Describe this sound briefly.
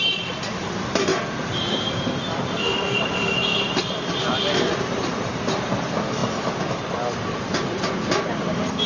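Busy street ambience: background voices and passing traffic, with short car horn toots now and then.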